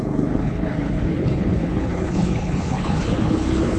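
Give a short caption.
Motorcycle riding through city streets: a steady engine drone over low road and wind rumble.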